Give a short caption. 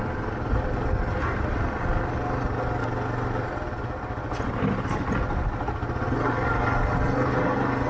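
Motorcycle engine heard from the rider's seat, pulling through the gears.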